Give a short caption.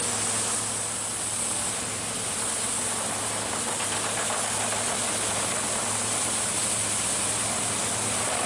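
Chain flail delimber-debarker running under load: a steady diesel engine note under the dense noise of the flail drums' chains beating limbs and bark off trees being fed through.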